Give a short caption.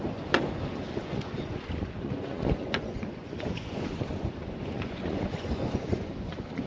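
Wind buffeting the microphone over choppy sea and waves slapping a small boat's hull, a steady rushing noise.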